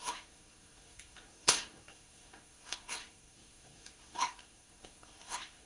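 Carving knife taking short splitting cuts into the pine bill of a duck decoy. Each cut gives a brief, sharp crack of a wood chip splitting off. There are about five cuts at uneven intervals, the loudest nearly two seconds in.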